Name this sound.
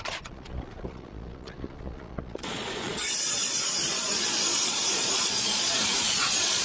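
table saw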